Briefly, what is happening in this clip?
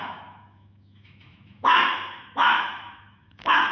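Small puppy barking: about thirteen sharp, high yaps, mostly in quick groups of three.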